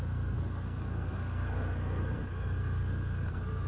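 Can-Am Outlander Max 1000 XTP quad's V-twin engine running steadily at cruising speed, with a low, steady rumble of wind and gravel-track noise on a helmet-mounted camera microphone.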